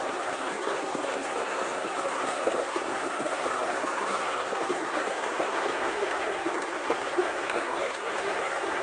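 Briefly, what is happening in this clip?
Shallow stream rushing over rocks, a steady flow of running water.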